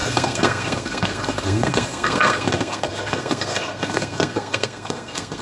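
Scattered clicks and knocks of objects being handled and bumped, the loudest a sharp knock about two seconds in, with faint voices underneath.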